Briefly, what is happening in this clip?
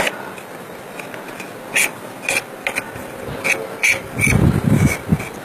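Knife blade chopping and scraping frozen animal fat against a concrete slab.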